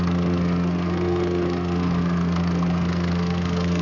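Petrol-engined Masalta vibratory plate compactor running at work, compacting soil along the bottom of a trench: a steady low hum with no change in pace.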